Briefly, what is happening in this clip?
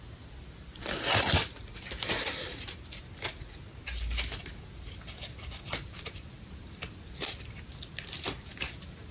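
Sheet of origami paper being folded and creased by hand: faint, scattered crinkles and crackles.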